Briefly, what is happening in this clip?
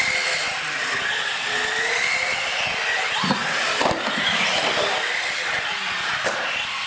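Radio-controlled UTV trucks racing, their motors whining in a high pitch that rises and falls as they speed up and slow down. Scattered short knocks run through it.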